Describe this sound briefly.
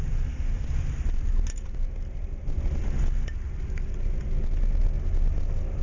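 Car driving, with steady engine and road rumble heard from inside the cabin.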